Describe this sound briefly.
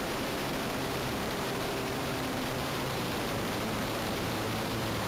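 Electric motor and propeller of an E-flite Apprentice RC trainer plane, recorded by a camera on the plane, under loud, heavy wind rush. The motor's steady pitch steps up and down a few times as the throttle changes.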